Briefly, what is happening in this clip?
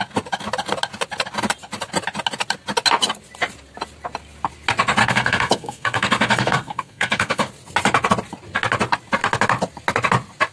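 Mallet striking a carving chisel into a wooden panel.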